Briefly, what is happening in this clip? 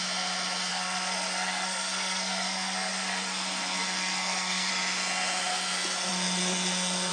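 Vacuum cleaner motor running steadily at full speed with a high whirring hiss over a low hum.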